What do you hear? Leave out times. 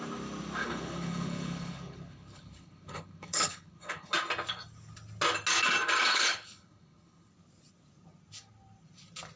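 Metal parts clinking and clattering against the steel plate of a hydraulic press as they are handled and set in place. A scraping rustle comes first.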